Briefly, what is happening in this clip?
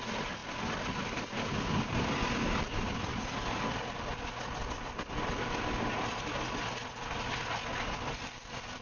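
Pressure washer spraying water over a car's engine bay.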